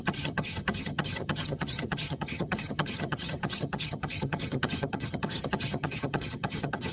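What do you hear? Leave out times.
A ratchet wrench clicking rapidly and evenly as it turns a fastener on the car's front suspension.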